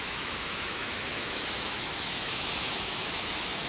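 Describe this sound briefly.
Rain-swollen, muddy mountain river rushing below a bridge: a steady, even noise of fast whitewater.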